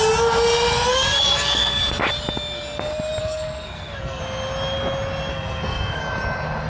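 Motor of a radio-controlled model Saab Viggen jet, its whine rising in pitch as it is hand-launched at full throttle, then settling to a steadier tone that fades as the plane flies away. Two sharp clicks are heard about two and three seconds in.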